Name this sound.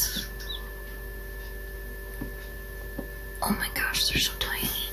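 whispering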